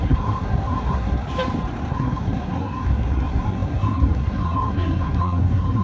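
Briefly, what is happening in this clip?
Fire department ladder truck reversing slowly: its backup alarm beeping steadily over the low rumble of the diesel engine, with a few short sharp clicks.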